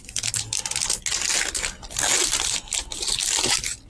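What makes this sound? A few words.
pack wrapper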